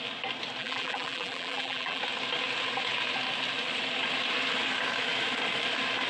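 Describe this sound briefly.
Potato and carrot chunks sizzling and crackling in hot oil in a stainless steel pot, being par-fried until half-browned, with a wooden spatula stirring and knocking against the pan.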